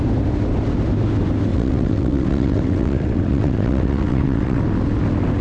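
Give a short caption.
Harley-Davidson V-twin motorcycle engine running steadily at highway cruising speed, heard from on the bike under heavy wind and road noise.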